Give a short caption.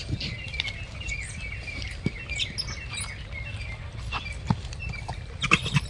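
Many short, high chirping calls and squeaks over a faint outdoor background, with scattered sharp clicks and a few louder brief calls.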